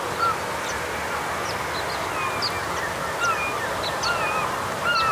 Soundscapes > Nature
Birds on the coast 1
birds, gull, field-recording, bird, waves, coast, nature